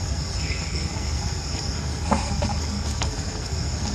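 Steady high-pitched insect drone, over a low rumble. A short falling chirp comes about half a second in, and a single sharp click a little past halfway.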